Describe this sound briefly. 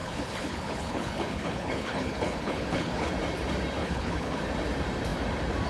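Freight cars of a long mixed manifest train, tank cars and covered hoppers, rolling past: a steady rumble of steel wheels on rail.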